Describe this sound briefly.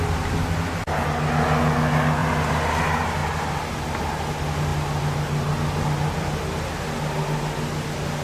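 Small camera drone's propellers humming steadily in a low, multi-toned drone.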